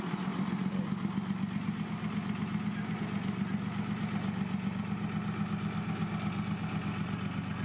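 Isuzu six-wheel dump truck's diesel engine running at low revs with a steady, even throb while the loaded truck reverses.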